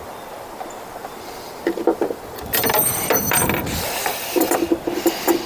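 Metal hardware clinking and clattering as parts are handled inside the top of an old wooden Victrola cabinet. It comes in three clusters of clicks and clanks, the middle one loudest with a ringing metallic edge, over a steady wind hiss.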